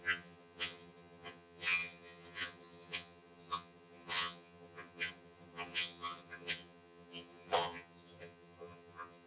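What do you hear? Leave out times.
Close-miked eating of grilled stingray and steamed rice: chewing and many short, wet mouth clicks.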